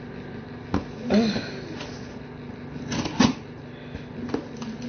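Scissors and a cardboard parcel being handled as the package is opened: a few sharp clicks and scrapes, one about a second in and the loudest around three and a half seconds in.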